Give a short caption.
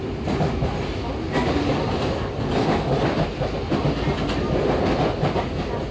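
Running noise of a Yokohama Municipal Subway 3000R-series train heard from inside the car: a steady wheel-on-rail rumble.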